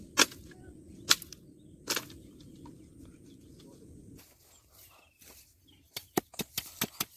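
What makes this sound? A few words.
sickle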